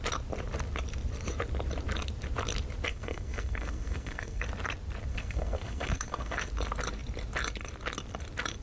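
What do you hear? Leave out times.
Close-miked chewing and biting of a hot dog in a bun topped with mac and cheese, with many small, irregular mouth clicks.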